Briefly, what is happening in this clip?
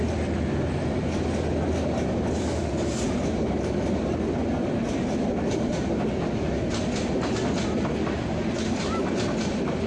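Bangladesh Railway intercity passenger train rolling past close by: steady rumble of the coaches with wheels clacking over rail joints in repeated groups of clicks.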